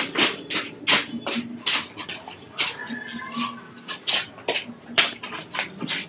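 Soft rustling and scuffing as baby macaques shift about on cloth bedding and diapers: a quick run of short rustles, about two or three a second, with a faint thin chirp near the middle.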